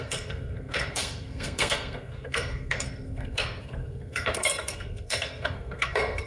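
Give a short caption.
Hand ratchet clicking in short runs, with light metallic taps, as a bolt is turned on an air-cooled VW engine's sheet-metal tinware.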